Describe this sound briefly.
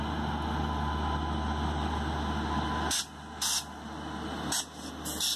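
WAP-7 electric locomotive pulling away with an LHB passenger train, approaching and passing close by.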